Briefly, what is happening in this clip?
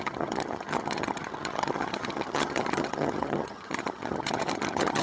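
Riding noise picked up by a bicycle-mounted camera: wind on the microphone and car traffic passing alongside, with frequent small clicks and rattles throughout.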